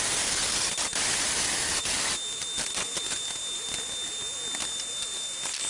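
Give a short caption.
Cordless reciprocating saw with a fine blade cutting rebond seat foam in several short bursts, a hissing rasp.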